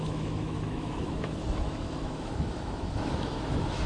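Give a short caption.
Outboard motor of a small passing motorboat running with a steady drone, with wind buffeting the microphone.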